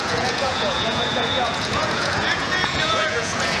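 Hubbub of many overlapping voices, with coaches and spectators calling out around the mats.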